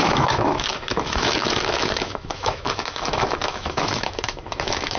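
Small cardboard box being opened and a plastic bag pulled out of it: crinkling and rustling of card and plastic, with a few light knocks from handling.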